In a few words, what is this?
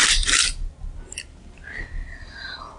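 snack packet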